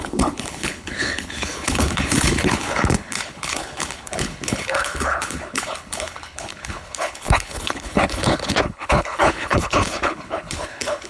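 Dogs panting hard during play, with irregular sharp clicks and knocks throughout, the loudest about seven and a half and eight and a half seconds in.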